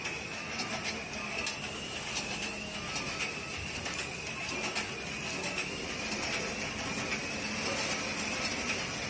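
Ishida 16-head multihead weigher running: a steady mechanical din with rapid clacking of the hopper gates and a faint rising whine that repeats about every second and a half. The whine stops about nine seconds in, where the sound shifts.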